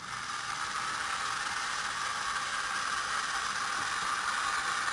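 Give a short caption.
A late-1950s to early-1960s Japanese battery-operated tin toy diesel train running along its track.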